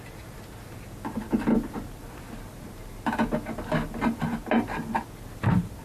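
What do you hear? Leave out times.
A gallon can of paint being handled and stirred with a wooden stick: scrapes and taps of the stick against the metal can in short clusters.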